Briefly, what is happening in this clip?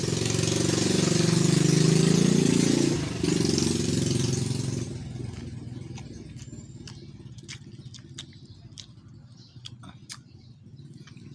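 A motor vehicle drives past close by.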